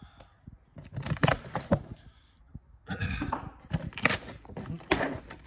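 Cardboard box and packing being handled and pulled open: irregular rustles, scrapes and knocks of cardboard, several separate bursts with short pauses between them.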